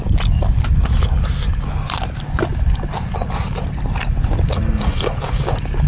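Close-up chewing of seafood, with irregular wet mouth clicks and smacks, over a steady low rumble.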